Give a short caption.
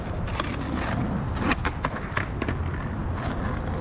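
Skateboard rolling, its wheels giving a steady rough rumble.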